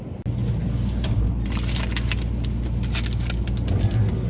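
Wrapped ice cream bars being picked through in a convenience-store freezer: quick plastic crinkling and clicks over a steady low hum, starting a couple of seconds in.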